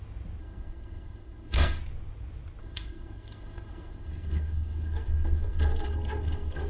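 A single sharp knock about one and a half seconds in, followed by two faint clicks, then from about halfway a cotton swab scrubbing the solder side of a circuit board with an irregular scratchy rustle.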